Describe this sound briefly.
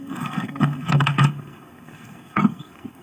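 Bricks knocking and clacking together as they are set down and stacked by hand. There are a few sharp knocks.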